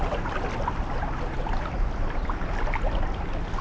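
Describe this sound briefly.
Kayak paddling: a wooden Greenland paddle dipping and splashing, with water trickling and lapping along the hull, over a steady low rumble.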